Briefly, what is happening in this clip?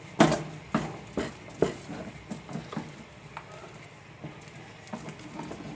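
A wooden spoon stirring thick mashed cassava purée in a metal pot, knocking and scraping irregularly against the pot.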